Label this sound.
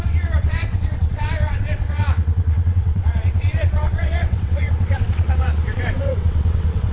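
UTV engine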